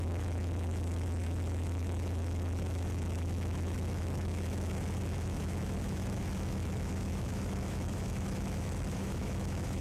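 Motorboat engine running steadily at cruising speed, a loud low drone, over the rushing wash of the boat's wake.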